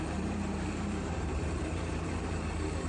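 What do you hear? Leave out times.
John Deere 1025R subcompact tractor's three-cylinder diesel running steadily, driving a 47-inch front-mount snowblower as it throws snow.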